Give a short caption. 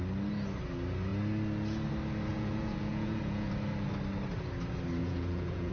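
Can-Am Maverick X3 UTV's three-cylinder turbo engine running under way, its revs rising and falling with the throttle.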